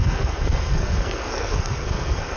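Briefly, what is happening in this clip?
Kayak gliding across a lake: water lapping and swishing against the hull as it is paddled.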